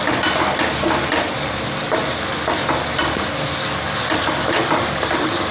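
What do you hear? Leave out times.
A spatula stirring thick, simmering pointed-gourd curry gravy in a pan: irregular clicks and scrapes against the pan over a steady sizzle.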